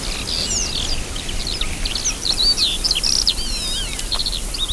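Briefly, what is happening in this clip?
Dense chorus of many birds chirping and whistling in quick, overlapping calls over a low steady rumble of marsh ambience.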